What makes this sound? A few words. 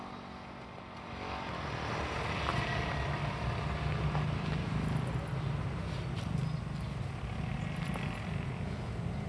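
motorcycle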